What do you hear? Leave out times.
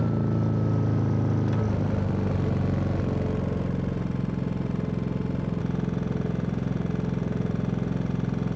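MAXPEEDINGRODS MXR5500 inverter generator running steadily.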